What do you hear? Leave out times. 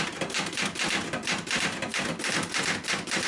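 1972 Facit T2 manual office typewriter being typed on steadily: rapid clacking of keys and typebars striking the platen, broken by a few short pauses.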